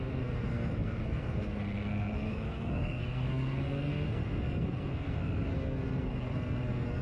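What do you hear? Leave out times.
Several race car engines running hard around a short oval.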